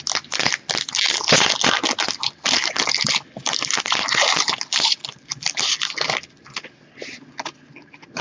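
A trading card pack's wrapper being torn open and crinkled by hand: a dense run of crackling rustles that thins out after about six seconds to a few soft ticks as the cards are handled.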